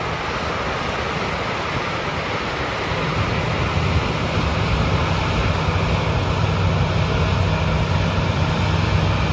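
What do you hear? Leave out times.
John Deere X9 combine harvesters running while harvesting.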